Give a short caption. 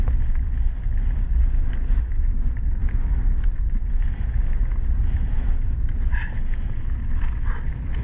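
Wind buffeting the microphone of a camera on a mountain bike riding a stony dirt track, over the crunch and hiss of the tyres on loose gravel and short knocks of the bike rattling over bumps.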